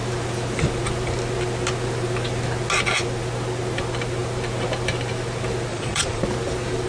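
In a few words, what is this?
test probes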